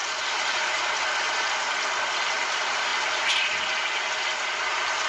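Flour-battered chicken breast pieces sizzling steadily as they fry in a shallow layer of oil in a pan.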